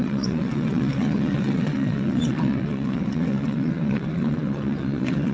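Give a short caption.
Steady low engine rumble of distant motor traffic, with a few faint short high chirps over it.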